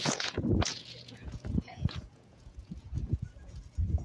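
A burst of rustling and rubbing handling noise in the first second, then soft, evenly spaced footsteps on pavement.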